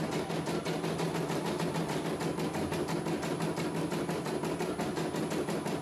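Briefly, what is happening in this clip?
CNY E900 computerized embroidery machine stitching a design: a fast, even clatter of the needle bar over a steady hum.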